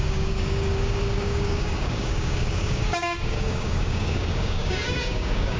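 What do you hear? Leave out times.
Vehicle engine and road noise rumbling steadily inside the cab while driving through city traffic.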